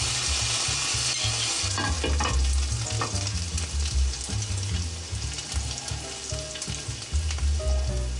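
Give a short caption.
Halved napa cabbage and bacon sizzling steadily in hot olive oil in a frying pan while roasting to golden brown.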